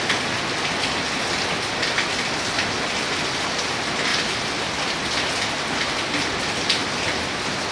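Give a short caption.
Steady rain falling on broad leaves.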